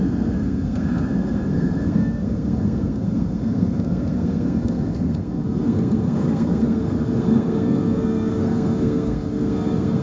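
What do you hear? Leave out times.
Cabin of a Boeing 737-800 on its takeoff roll.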